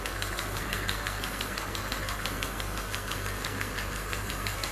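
A homemade putt-putt (pop-pop) steam boat running, with its candle-heated soda-can boiler and condenser-pipe jets giving a fast, even ticking.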